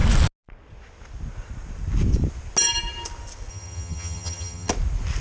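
A thrown tomahawk strikes with a sharp impact about three seconds in, and the steel rings briefly afterwards. A second, shorter knock follows about two seconds later.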